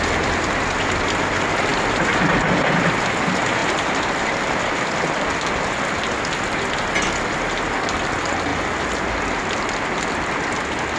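Heavy rain falling steadily on a wet street and market stalls. A brief cluster of loud knocks comes about two and a half seconds in, with a fainter one later.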